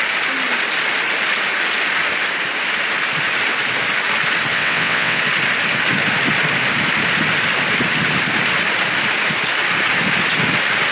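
Hail and rain falling steadily: a dense, even hiss dotted with fine ticks of stones striking.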